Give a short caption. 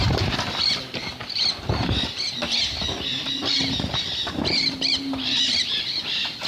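Many small birds chirping and twittering, with bursts of low rumbling wind noise on the microphone now and then.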